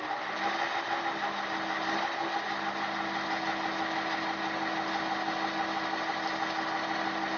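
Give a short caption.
Demag AC 205 all-terrain crane's diesel engine running steadily.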